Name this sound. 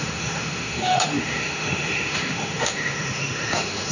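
walking cane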